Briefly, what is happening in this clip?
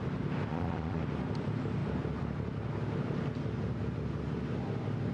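Steady low engine rumble.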